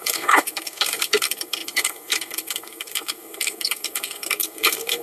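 Light metallic clicks and taps of a flare nut wrench working the high-pressure diesel fuel line fittings at the injection pump of a Mercedes OM617 engine as they are loosened, with one short falling squeak about half a second in.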